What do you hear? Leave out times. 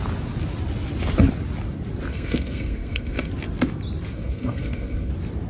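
A long-handled digging tool striking into soil.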